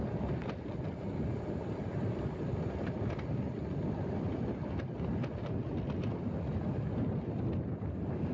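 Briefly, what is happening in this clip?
Motorcycle riding along a rough dirt track: steady engine and wind noise on the microphone, with scattered knocks and rattles from the bumpy ground.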